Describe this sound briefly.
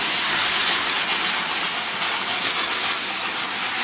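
Model train running on the layout track: a steady rumble and clatter of wheels on rail.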